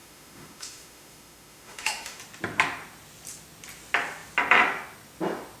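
Short knocks and clatters from a small RC helicopter being handled and set down on a wooden table. There is one faint knock early, and from about two seconds in a quick run of louder ones.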